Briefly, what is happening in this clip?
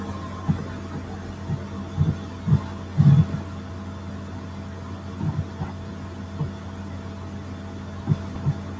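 Steady low electrical hum under quiet room tone.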